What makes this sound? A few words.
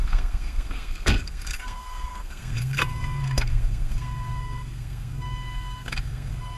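car chime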